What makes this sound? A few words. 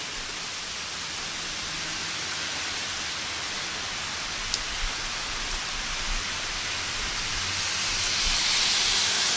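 rain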